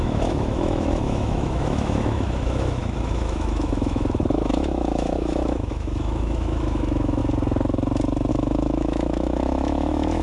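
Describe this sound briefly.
Dirt bike engine running under way on a rough track, its revs rising and falling with the throttle.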